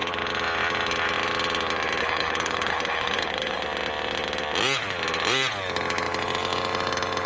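Small two-stroke gas engine of a Losi DBXL 2.0 1/5-scale RC buggy running at a steady mid speed as the buggy drives on dirt. Two quick revs rise and fall about four and a half and five and a half seconds in.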